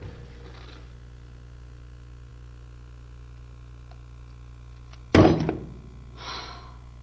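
A young woman's sudden, short, loud vocal burst about five seconds in, followed about a second later by a breathy sigh, over a low steady hum.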